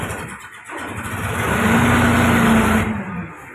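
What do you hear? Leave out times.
Escorts Kubota Powertrac tractor's diesel engine running.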